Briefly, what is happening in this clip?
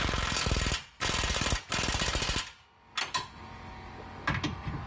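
Air impact wrench with a 21 mm socket tightening the new lower control arm's mounting bolts.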